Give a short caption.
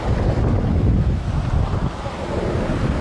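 Wind buffeting the microphone in gusts, with surf washing over shoreline rocks behind it.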